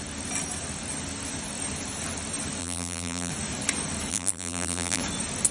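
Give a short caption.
Industrial shoe sole-stitching machine running, a fast steady metallic rattle as the needle stitches through the sole edge.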